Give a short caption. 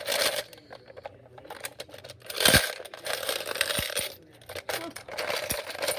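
Coins rattling inside a toy bus as it is shaken in repeated bouts, with sharp clinks as coins fall out of it.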